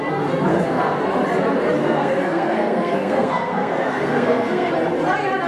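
Many students talking at once, a steady classroom chatter of overlapping voices with no single voice standing out.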